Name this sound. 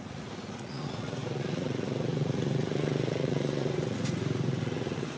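motor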